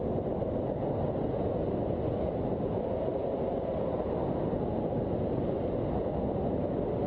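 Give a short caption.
Steady, loud wind rush buffeting an action camera's microphone in free flight under a tandem paraglider.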